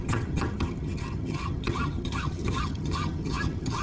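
Kitchen knife slicing a red onion on a plastic cutting board: irregular sharp taps of the blade meeting the board, several close together at the start and again around the middle and end. Faint short chirps repeat about four times a second through the second half.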